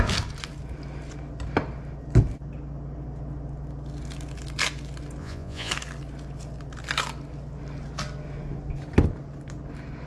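Chef's knife cutting through a sweet onion and knocking on a bamboo cutting board, then the onion's dry outer skin being peeled off by hand in separate crisp crunches and crackles. The heaviest knock comes about two and a half seconds in; a low steady hum runs underneath.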